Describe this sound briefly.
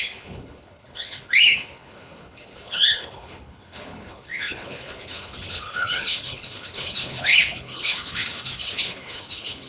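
A cockatiel calling.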